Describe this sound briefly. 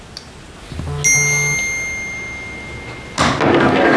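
Smartphone notification chime.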